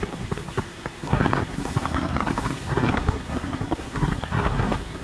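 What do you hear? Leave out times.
Wind buffeting the microphone and rushing water from a rigid inflatable boat planing at speed, with its Yamaha 80 outboard running underneath.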